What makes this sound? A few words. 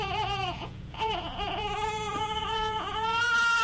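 baby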